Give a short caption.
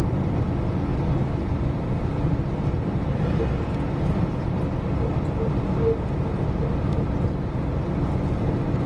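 Inside a KiHa 261 series diesel express railcar running at speed: a steady rumble of wheels on rail under the diesel engine's hum.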